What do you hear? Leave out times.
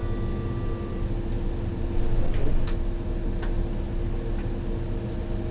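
Berlin S-Bahn electric train standing at a platform with its equipment humming steadily.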